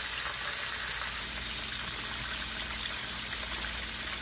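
Flour-coated chicken pieces deep-frying in oil in a cast iron skillet: a steady sizzle of bubbling oil.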